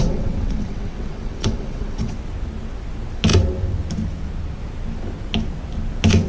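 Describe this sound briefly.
Diamond painting applicator pen picking up resin drills and pressing them onto the adhesive canvas.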